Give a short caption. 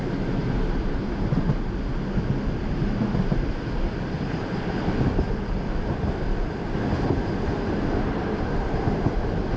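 Suburban electric train running at speed, heard from inside the carriage: a steady, loud rumble of the running gear on the track.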